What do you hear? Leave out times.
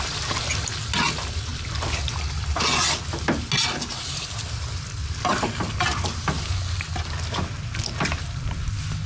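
Chicken puchero being stirred in a sizzling pot as red bell pepper goes in: a utensil scrapes and knocks against the pot again and again over a steady sizzle.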